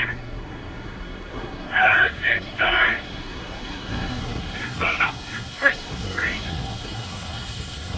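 A man's voice speaking dramatic cutscene lines in short phrases, over a low rumbling background drone.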